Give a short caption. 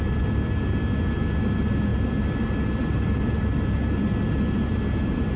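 Helicopter in flight: steady engine and rotor noise, a low rumble with a thin, constant high whine above it.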